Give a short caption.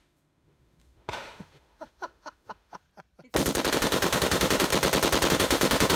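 Browning M1919 belt-fed machine gun firing.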